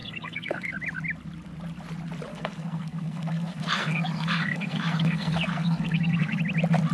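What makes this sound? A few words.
waterbirds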